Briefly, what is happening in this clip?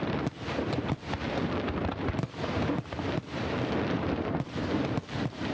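Fireworks display.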